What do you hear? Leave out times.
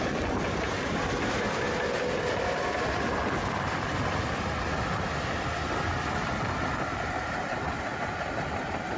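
Heavy diesel machinery working: a crawler bulldozer's engine running steadily under load, with the clatter of its steel tracks.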